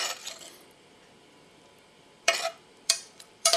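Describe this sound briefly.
A metal fork stirring and scraping fusilli pasta and vegetables on a ceramic plate, in five short strokes.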